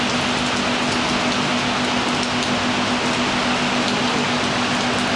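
Heavy rainstorm with some wind: a dense, steady hiss of pouring rain, with a faint steady low hum underneath.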